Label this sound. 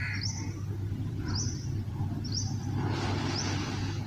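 bird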